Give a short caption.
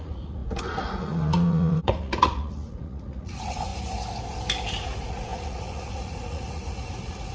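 Clicks and clatter as a single-serve coffee maker is handled and its lid shut, a short hum.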